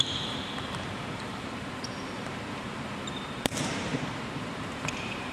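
A volleyball being hit back and forth in a passing drill: two sharp slaps that echo around the gym, one right at the start and one a little after halfway, with a few short sneaker squeaks on the hardwood court over a steady hiss of air.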